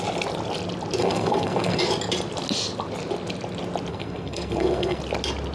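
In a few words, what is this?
pot and spoon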